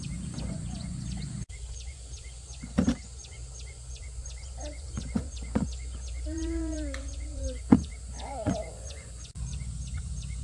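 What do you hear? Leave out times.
Scattered sharp knocks and snaps of pumpkins being picked and set down in a field, over a steady low hum.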